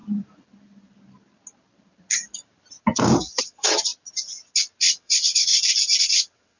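Sanding stick rubbing a small plastic kit part in a run of quick rasping strokes near the end. Before that comes a knock on the workbench about three seconds in, along with small clicks of parts being handled.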